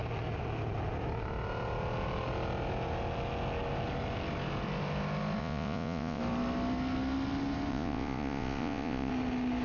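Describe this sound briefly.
Honda CB500's parallel-twin engine under way on track.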